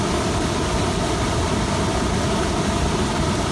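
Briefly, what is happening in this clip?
Steady rushing background noise, even throughout, with no distinct events.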